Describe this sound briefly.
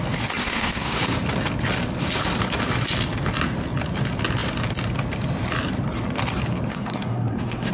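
A clear plastic bag of grey styrene model-kit sprues and parts being handled: irregular crinkling and rustling of the bag, with scattered sharp clicks and taps of the plastic pieces against each other and the cutting mat.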